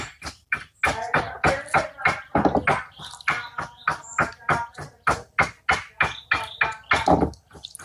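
Hands washing something in a plastic basin of water: a quick, irregular run of short splashes and taps, about three a second.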